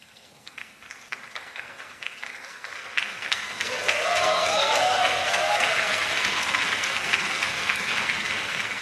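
Audience applause at the end of a piece: scattered claps start right away and build over about four seconds into full, steady applause. A few voices call out near the middle.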